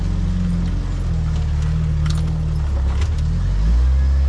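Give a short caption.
Off-road 4x4's engine running as it crawls along a rough dirt trail, its note rising and falling over and over with the throttle. Now and then there is a short knock or rattle, as from the body and gear jolting over bumps.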